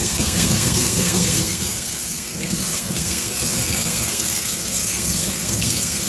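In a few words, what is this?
running water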